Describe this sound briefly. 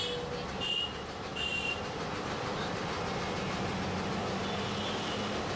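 Bangladesh Railway diesel locomotive's engine running beside the platform with a steady loud rumble.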